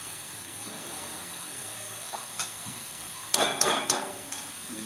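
Fries sizzling steadily in hot oil, with a metal utensil clattering against the pan several times about three and a half seconds in and again near the end.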